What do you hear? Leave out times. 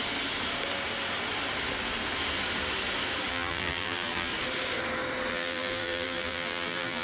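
Vacuum cleaner running steadily with a high whine, its floor nozzle on a rug, with a few sharp knocks now and then.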